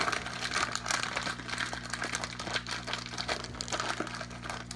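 Plastic packaging crinkling as it is handled, a dense run of small crackles, over a steady low hum.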